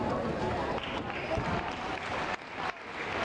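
Spectators clapping, starting about a second in as the pommel horse routine ends, over voices in the crowd.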